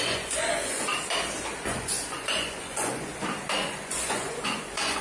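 Sharp knocks and clicks of a rolling pin and tools on a stainless-steel worktable while fondant is rolled out and handled, about one or two a second.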